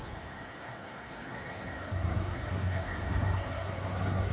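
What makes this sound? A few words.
car engine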